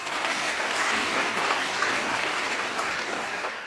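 Audience applauding a graduate walking across the stage: a steady patter of many hands clapping that starts just after her name is called and fades away near the end.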